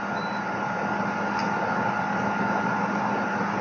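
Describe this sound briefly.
Steam-driven Tesla (bladeless disc) turbine and its generator running steadily under load: a broad steam hiss with several steady whining tones.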